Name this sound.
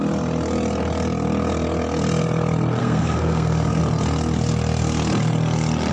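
boat engine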